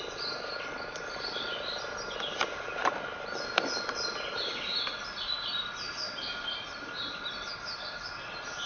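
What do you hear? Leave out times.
Small birds chirping and twittering over a steady outdoor background, with a faint steady tone underneath.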